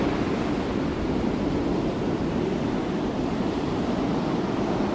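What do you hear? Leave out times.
Rushing sea-water noise, like surf or underwater ambience, swelling and easing several times.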